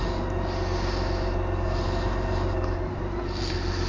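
BMW K1600GTL's inline-six engine running steadily at low revs as the motorcycle rolls slowly, a constant low hum with no revving.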